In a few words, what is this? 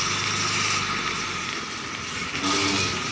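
truck engine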